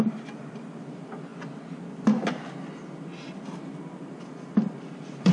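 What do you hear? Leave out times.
Handling knocks as a virtual pinball cabinet's metal top frame is shifted and set down onto the wooden cabinet.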